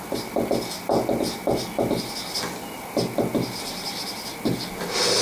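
Marker pen writing on a whiteboard: an irregular run of short, faint squeaks and taps as the letters are stroked out, then a brief hiss near the end.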